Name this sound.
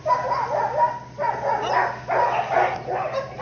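dog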